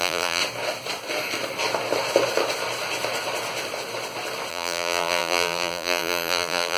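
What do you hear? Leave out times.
Stirling 26mm Finest badger shaving brush swirling Siliski Soaps Frigid lather on a stubbled face.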